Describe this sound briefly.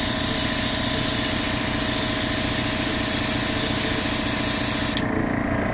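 Gravity-fed PointZero airbrush spraying acrylic paint.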